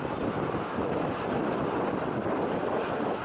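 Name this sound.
jet aircraft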